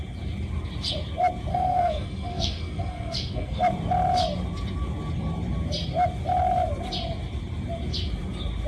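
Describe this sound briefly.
Spotted dove cooing.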